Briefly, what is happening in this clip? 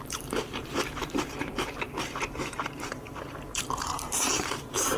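A person chewing a mouthful of vegetables: a steady run of small, irregular crunching and mouth clicks.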